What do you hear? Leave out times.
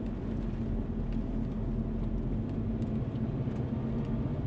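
Car driving at moderate speed, heard from inside the cabin: a steady low drone of engine and road noise with a constant hum.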